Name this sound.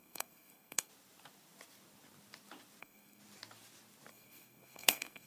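hand tools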